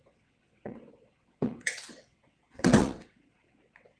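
Handling noises from copper wire and a pair of pliers on a tabletop: a few short separate clicks and knocks, the loudest a knock about three seconds in.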